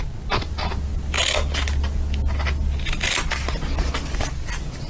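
Scissors snipping into cardstock, a few separate short cuts into the score lines of a paper box blank.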